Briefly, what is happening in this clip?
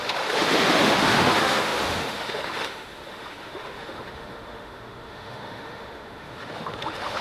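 Ocean surf washing onto a sandy shore.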